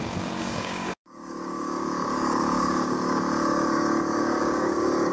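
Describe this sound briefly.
A steady rushing noise.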